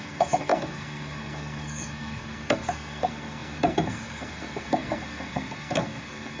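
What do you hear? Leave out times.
Scattered light metallic clicks and clinks of pliers and hand tools fitting a retaining clip onto the spring-loaded pivot shaft of a metal cutter's arm, over a steady low hum.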